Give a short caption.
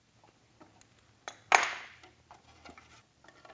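Small metal wrench clicking and ticking on a nut as it is tightened onto an anchor bolt through a fiberglass mold.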